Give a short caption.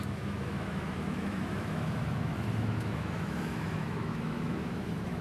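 Car engine and road noise, running steadily with the engine note shifting up and down.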